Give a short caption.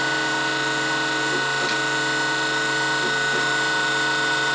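Stepper motor of a home-built 3D printer's belt-driven Z axis running through a two-stage pulley reduction: a steady mechanical whine made of several held tones.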